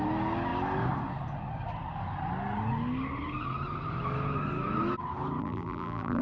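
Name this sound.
pickup truck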